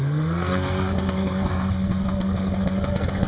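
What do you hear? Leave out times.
Lifted pickup truck's engine revving under load as it climbs a muddy, rutted trail.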